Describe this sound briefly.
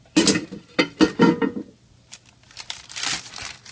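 Baking paper being peeled back and crinkled off a pressed disc of melted plastic shopping bags. The rustling comes in three bursts.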